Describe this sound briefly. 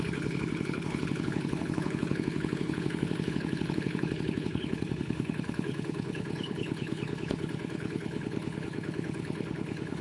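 Kubota RT120 walking tractor's single-cylinder diesel engine running steadily with rapid even firing beats while it pulls a levelling board through paddy mud.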